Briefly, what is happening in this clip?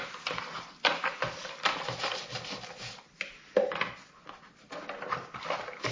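Stiff parts brush scrubbing oily chainsaw parts in a plastic tub of kerosene.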